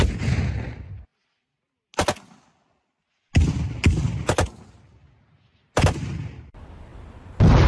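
Single rifle shots, about eight sharp cracks fired singly and in quick pairs, then near the end a much louder blast from a tripod-mounted launcher firing, which fades out slowly.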